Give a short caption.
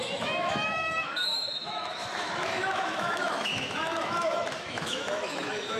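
Indoor basketball game sounds: a ball bouncing, sneakers squeaking on the hardwood court and players and spectators calling out.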